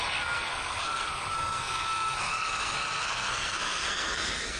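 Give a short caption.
Boeing 737-800 airliner's CFM56-7B turbofan engines on final approach, a steady jet rumble growing louder as the plane comes in to land. An engine whine slides down in pitch as it passes close by.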